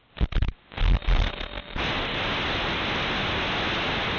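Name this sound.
radio static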